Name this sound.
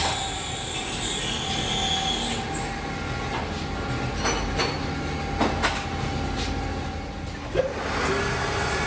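lathe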